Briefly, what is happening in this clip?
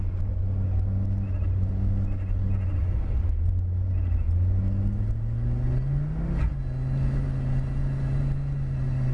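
Audi car engine heard from inside the cabin under hard driving, its revs climbing and dropping several times with throttle and gear changes.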